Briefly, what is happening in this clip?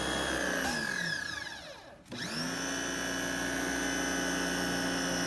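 Electric high-pressure washer (1600 W, 2600 PSI) motor and pump switched on, running with a steady whine.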